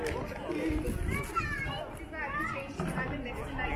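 Passers-by talking, with high children's voices calling out twice in the middle, over a low background rumble.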